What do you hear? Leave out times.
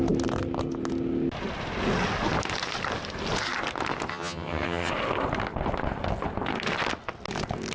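A car tyre rolling slowly over plastic toys and squishy balls, crushing them with dense, irregular crackling and crunching of breaking plastic.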